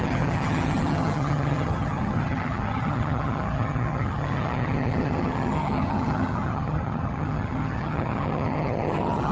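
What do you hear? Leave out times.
Road traffic on the street beside the path.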